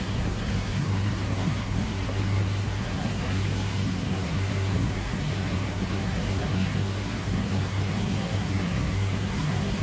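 Sea Ray 440 Express Bridge's diesel engines running steadily underway, a low drone under a constant rush of wind and water.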